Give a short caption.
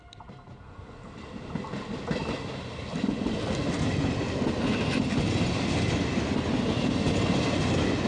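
Regional passenger train pulling out and passing close by, its coach wheels clattering over the rail joints.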